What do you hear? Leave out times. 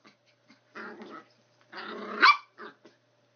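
Yorkshire terrier barking in about five sharp yaps, with stretches of growling in between.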